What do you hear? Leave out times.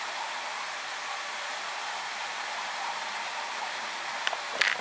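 Stream water rushing past concrete culvert blocks: a steady, even rushing noise.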